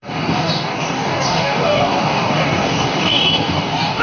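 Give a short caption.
Busy street traffic and crowd noise from passing cars, vans and motorbikes.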